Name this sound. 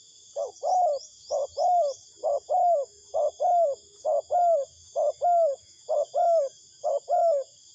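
dove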